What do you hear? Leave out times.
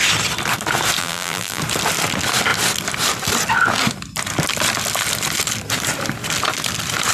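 Bubble wrap and plastic wrapping crinkling and crackling in irregular bursts as wrapped items are handled and lifted out of a cardboard box.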